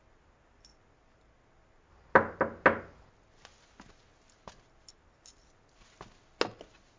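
Three quick knocks on a wooden door about two seconds in. After them come faint scattered footsteps and light taps and clicks of things being handled at a wooden cabinet.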